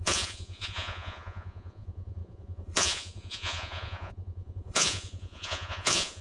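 Four rifle shots from a 300 AAC Blackout rifle, unevenly spaced: the first near the start, then one about two and a half seconds later and two close together near the end. Each shot is followed by a fainter rolling echo, over the steady low hum of the side-by-side's engine idling.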